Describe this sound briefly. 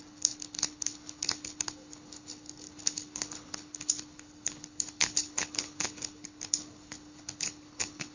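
A lock pick working the pin stacks of a tiny Master Lock cylinder held in the fingers: irregular light metallic clicks and scrapes, some in quick runs, over a faint steady hum.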